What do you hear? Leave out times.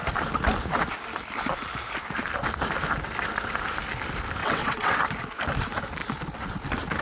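Mountain bike rattling over a rocky trail: an irregular clatter of knocks and clicks from the tyres, chain and frame.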